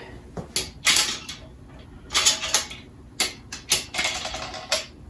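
Socket ratchet clicking as the main bearing cap bolts of a 6.0 LS engine block are run down, in a few short runs of rapid clicks with pauses between.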